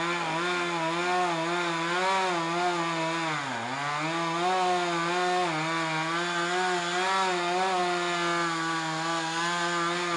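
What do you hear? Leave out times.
Husqvarna two-stroke chainsaw cutting through a tree limb at full throttle. Its pitch dips briefly a couple of times as it loads up in the wood.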